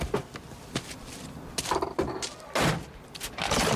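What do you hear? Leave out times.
A door being forced.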